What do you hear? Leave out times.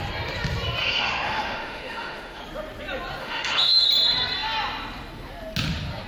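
Indoor volleyball play in a gymnasium with loud echoing player shouts and cheers, each burst preceded by a short high whistle.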